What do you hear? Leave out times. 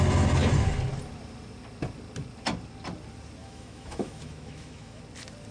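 Pickup truck engine running as the truck pulls up close, a steady hum growing louder.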